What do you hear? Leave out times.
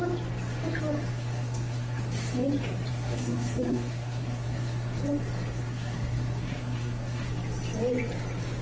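Indistinct voices talking on and off in the background of a small room, over a steady low electrical hum and faint trickling of aquarium water.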